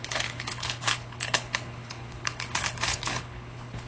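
Small clear plastic candy packet crinkling and crackling in the fingers as it is worked open by hand: quick, irregular crackles in several short runs.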